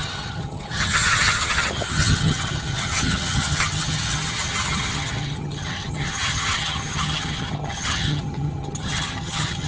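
Toy RC car's small electric motor and plastic gearbox running with a grinding, ratcheting rattle. It is louder for a few seconds near the start, with a few low knocks.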